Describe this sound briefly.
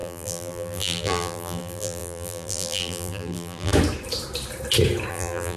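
Water running from a tap into a bathroom sink, with a few short knocks and clunks as things are handled at the basin.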